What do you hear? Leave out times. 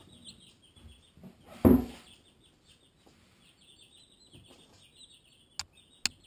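A brood of young Barred Rock and Ameraucana chicks peeping with quick, high-pitched cheeps throughout.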